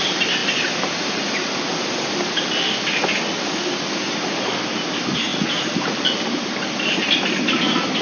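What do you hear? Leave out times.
Outdoor rural ambience: a steady, even hiss with short, high chirps scattered through it.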